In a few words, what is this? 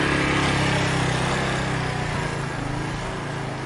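vehicle engine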